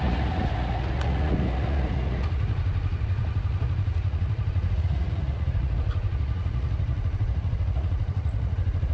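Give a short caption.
Motorcycle engine running steadily at cruising speed, a constant low rumble with a fast even pulse under a rush of wind noise.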